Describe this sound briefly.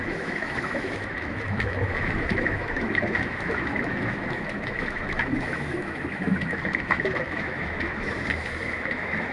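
Underwater drone running beneath the surface: a steady high whine over a bed of water noise, with scattered faint clicks.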